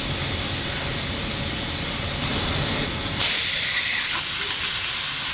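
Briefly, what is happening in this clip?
CNC plasma torch cutting a steel beam: a loud, steady, high hiss of the plasma arc and cutting gas.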